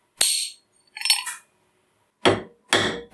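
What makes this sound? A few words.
hammer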